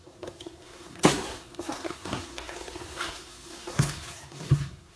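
A cardboard box being opened by hand: scraping and rustling of cardboard with three sharp knocks, one about a second in and two close together near the end.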